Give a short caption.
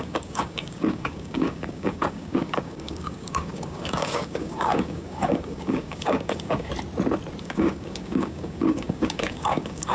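Chalk being chewed close to the microphone.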